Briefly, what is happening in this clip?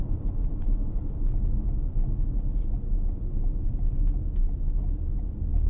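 Steady low rumble of a car driving on a paved road, heard from inside the cabin.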